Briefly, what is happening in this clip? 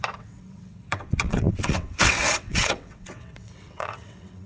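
A DeWalt cordless power tool turning a socket on an extension, run in short bursts to back off the nuts holding the hood latch, with sharp metal clicks between. A faint steady low hum sits underneath.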